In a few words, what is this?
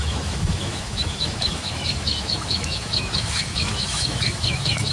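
bird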